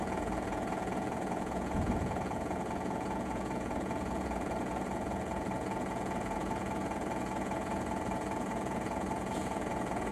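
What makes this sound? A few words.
fire engine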